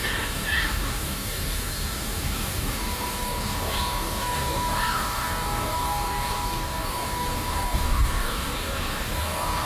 Alley, Lane, Dézhèng Street, New Taipei City - The end of the course the students
The end of the course the students leave school, Zoom H4n+ Soundman OKM II
Xindian District, New Taipei City, Taiwan, 28 June 2012